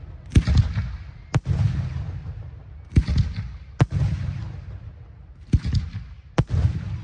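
Large aerial firework shells bursting. The sharp bangs come in three pairs about a second apart, each followed by a long rumbling echo that fades.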